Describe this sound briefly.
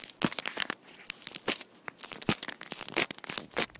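Slime crackling and popping under fingers.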